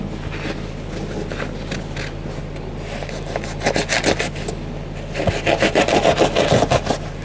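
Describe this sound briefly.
Sneaker laces and fabric upper rubbing under fingers: two faint clicks.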